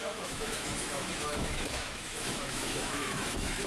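Thuds of bodies and feet on vinyl-covered gym mats during takedown drills, a few dull thumps with one sharper slap just before two seconds in, over the voices of people in the hall.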